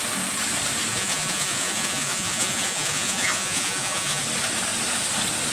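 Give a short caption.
Steady rush of running water with a low hum beneath, unchanging throughout.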